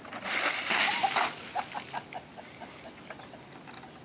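A bucket of ice water dumped over a person's head, the water rushing and splashing down over him onto the grass, loudest about a second in, then trailing off into a scatter of small ticks and drips.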